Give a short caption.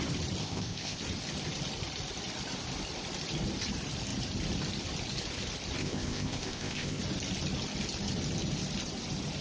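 Strong gusty wind with rain during a spring storm. The wind buffets the microphone as a low rumble under a steady rushing hiss.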